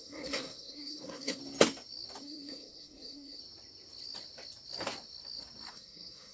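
Insects chirping steadily in a high, pulsing trill, with soft knocks from footsteps on a bamboo floor and one sharp knock a little under one and a half seconds in, the loudest sound.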